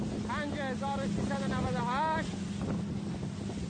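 Speedboat engine running at speed with a steady low hum, under heavy wind buffeting on the microphone and rushing water. A voice shouts over it in the first half.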